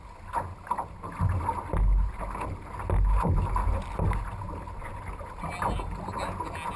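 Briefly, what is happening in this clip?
Canoe being paddled hard through wind-driven chop.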